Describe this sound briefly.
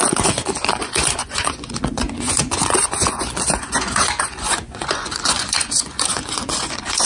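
A sheet of thin kami origami paper rustling and crinkling as hands fold and crease it, in irregular spurts with sharp crinkles.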